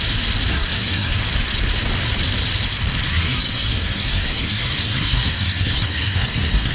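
Loud, steady rush of freefall wind buffeting the camera's microphone: a heavy low rumble with a hiss above it.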